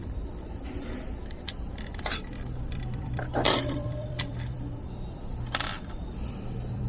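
Small metal parts clicking and clinking against a stainless-steel tray: several separate sharp ticks, the loudest about three and a half seconds in.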